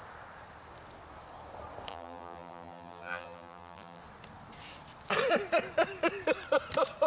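Insects chirring steadily in a high, even drone. About five and a half seconds in, a quick run of about ten loud, short pitched calls, roughly four a second, close by.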